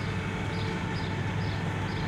moving in between noises from various ventilations and air conditioners, in the yard behind UNI hotel
(SD702, Audio Technica BP4025)